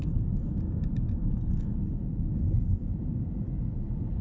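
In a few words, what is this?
car interior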